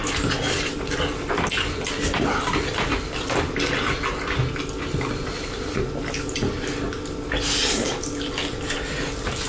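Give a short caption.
Eating sounds from two people eating with their hands: wet chewing and lip smacks, with scattered small clicks of fingers and food against plates.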